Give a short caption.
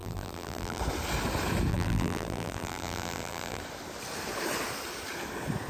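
Small sea waves washing onto a sandy shore, with gusts of wind buffeting the microphone in low rumbles several times.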